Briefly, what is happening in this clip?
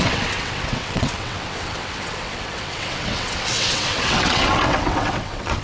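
Steady rain falling during a thunderstorm.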